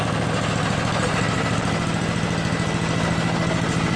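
Honda HRJ 216 walk-behind lawn mower's single-cylinder four-stroke engine running steadily, with an even, rapid pulsing.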